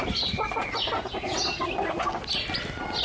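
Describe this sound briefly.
Newly hatched turkey poults peeping, many short high calls in quick succession, with the turkey hen clucking among them.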